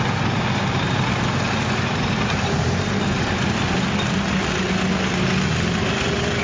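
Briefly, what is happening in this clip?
A column of WWII tracked armoured vehicles driving slowly past, among them an American tank destroyer and a German Jagdpanzer 38(t) Hetzer. Their engines run steadily with a deep hum.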